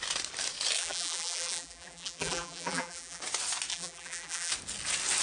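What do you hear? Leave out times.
Plastic wrap and baking paper crinkling and rustling as they are handled, in irregular crackly strokes throughout.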